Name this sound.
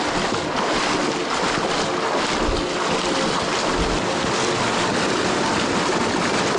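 river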